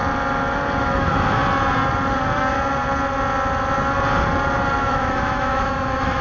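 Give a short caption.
Walkera Scout X4 quadcopter's brushless motors and propellers, heard from the onboard camera, running as a steady drone of several tones that drift slightly as the motor speeds adjust.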